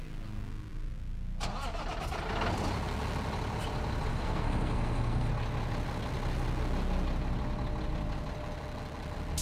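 A Renault heavy truck's diesel engine is started with the ignition key: it catches suddenly a little under one and a half seconds in and settles into a steady idle. A few sharp clicks come near the end.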